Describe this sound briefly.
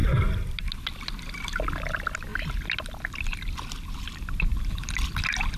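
Water against a GoPro Hero4's waterproof housing: a muffled underwater rumble.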